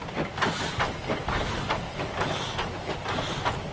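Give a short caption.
Steam locomotive working hard as it passes, its exhaust chuffing in a steady, even beat.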